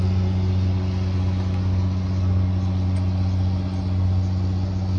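A steady low motor hum with an even, unchanging drone.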